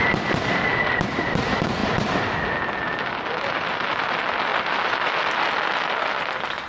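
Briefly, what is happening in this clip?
Starmine fireworks barrage.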